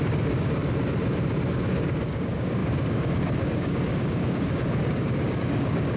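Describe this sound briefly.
A Boeing B-17G Flying Fortress's four Wright R-1820 Cyclone radial engines running steadily on the ground, a loud, even, low drone.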